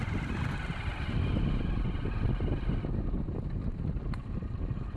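A motorcycle riding along, its engine running under heavy wind rumble on the microphone. The higher part of the sound drops away about three seconds in, and there is a single click a little after four seconds.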